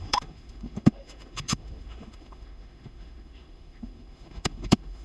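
Scattered sharp clicks and knocks as a car dashboard is refitted, several in the first two seconds and a close pair about five seconds in, over quieter handling noise.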